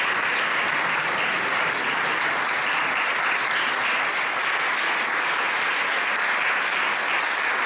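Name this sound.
applause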